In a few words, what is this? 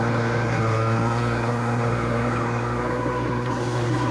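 tractor engine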